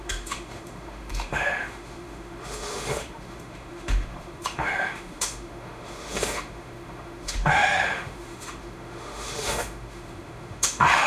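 A person eating jjamppong noodles up close: short wet slurps and chewing, coming every second or two.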